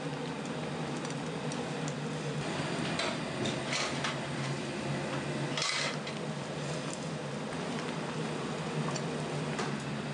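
Gas grill burners and kitchen ventilation running with a steady rushing hum, while metal tongs clink and scrape against the metal braising trays a few times, the longest scrape about five and a half seconds in.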